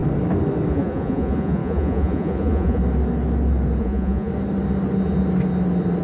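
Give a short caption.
Jet airliner's turbofan engines at takeoff power heard inside the cabin, a loud steady noise.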